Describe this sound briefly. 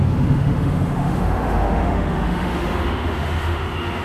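City street traffic.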